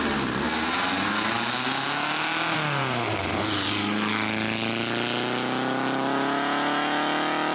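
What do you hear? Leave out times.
1933 Riley Brooklands race car's four-cylinder engine accelerating hard from a standing start.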